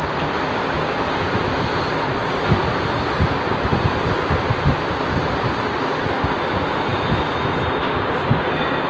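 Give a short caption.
Steady background hiss, with faint scattered taps of chalk drawing stars on a blackboard.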